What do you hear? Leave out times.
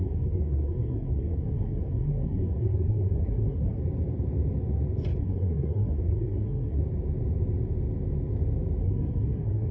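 Steady low rumble of a car's engine and tyres on the road, heard from inside the cabin while driving at an even speed, with a few faint ticks.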